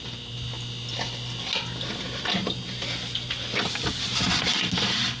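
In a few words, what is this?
handling noise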